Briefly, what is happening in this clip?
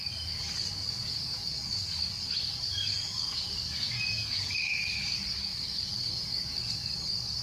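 Steady, continuous insect chorus with short bird chirps now and then, over a low steady rumble.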